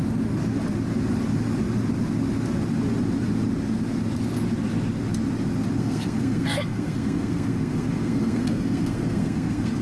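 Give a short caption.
Steady low rumble of a Boeing 777-300ER's GE90-115B engines and airflow heard inside the passenger cabin while the jet taxis.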